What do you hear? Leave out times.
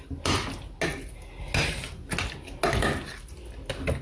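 Kitchen utensils knocking and clicking against a dish while the chicken is worked with herbs and marinade.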